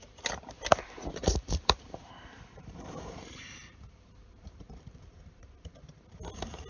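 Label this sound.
lathe handwheel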